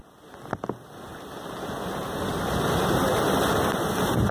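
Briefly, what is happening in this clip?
Torrential rain and gusting wind from Hurricane Franklin, heard from inside a vehicle.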